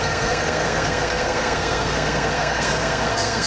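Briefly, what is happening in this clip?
Electrodynamic shaker test rig running a swept-sine vibration test on a spacecraft structural model: a steady mechanical hum and hiss with several held tones.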